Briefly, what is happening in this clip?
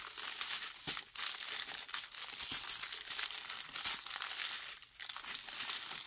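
Clear plastic packaging crinkling almost without pause as it is handled, broken by a few short gaps.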